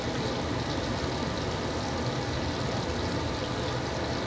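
Steady sizzle of hot frying oil.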